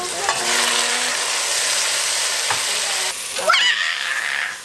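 Raw beef chunks sizzling as they are tipped into a hot stainless steel pot of frying onions and bean paste to be seared. The hiss jumps up about half a second in and runs steady, with a couple of light knocks of utensils on the pot.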